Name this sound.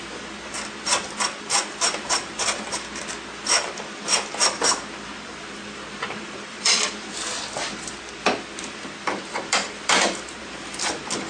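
ratchet wrench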